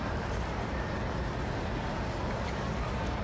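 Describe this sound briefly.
Steady background din of a large, crowded exhibition hall: a constant low rumble with a murmur of distant activity and no distinct events.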